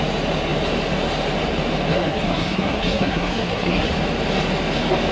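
John Deere road grader's diesel engine running steadily, heard from inside the operator's cab.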